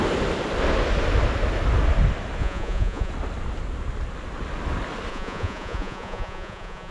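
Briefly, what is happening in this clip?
Outdoor seaside ambience: wind buffeting the microphone over the wash of small waves on a pebble beach.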